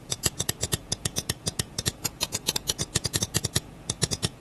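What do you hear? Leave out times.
Fast typing on an Asus ROG Azoth mechanical keyboard with factory-lubed ROG NX Red linear switches.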